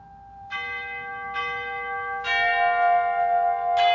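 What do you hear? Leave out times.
Concert-band percussion bells.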